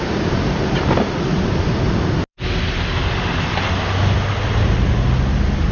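A steady outdoor hiss, broken by a momentary dropout about two and a half seconds in. After the dropout, a motorcycle engine runs at low revs, rolling slowly through mud.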